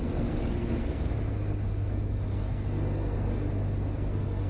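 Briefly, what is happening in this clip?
Evektor EV97 Eurostar light aircraft's engine and propeller running steadily on final approach, heard from the cockpit with wind noise.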